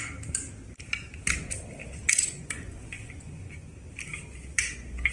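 Plastic spoke reflector being handled and clipped onto a bicycle wheel's spokes: a string of irregular short clicks and rustles.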